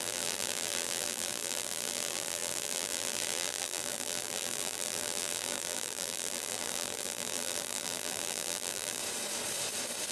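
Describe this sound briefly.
Stick (MMA) welding arc from a Weldkar 1630 inverter welder: the electrode burns steadily along the seam in a constant hissing rush of noise.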